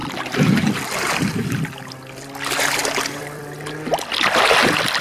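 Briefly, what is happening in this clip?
Water splashing as a released wels catfish about a metre long thrashes at the surface in shallow water, in a few short bursts.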